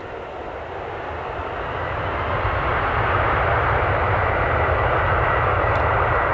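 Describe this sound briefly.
Boeing 777-200ER's two Rolls-Royce Trent jet engines at takeoff thrust during the takeoff roll.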